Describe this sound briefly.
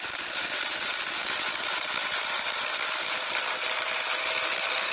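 Two cordless impact drivers, a Kobalt XTR 24V and a Makita 18V, hammering together as they drive 10-inch TimberLOK screws into stacked 6x6 timber: a dense, continuous rattle of impacts.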